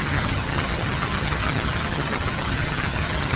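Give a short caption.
Steady rain falling, with scattered drops ticking close by over a low rumble.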